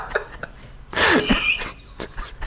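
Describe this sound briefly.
A person laughing helplessly in short, breathy bursts, some falling in pitch.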